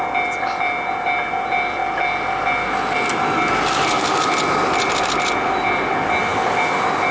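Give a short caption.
JR Hokkaido KiHa 183 series diesel train running, a loud steady engine drone with a low pulsing hum.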